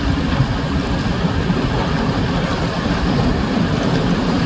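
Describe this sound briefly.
Tugboat pushing through broken harbour ice.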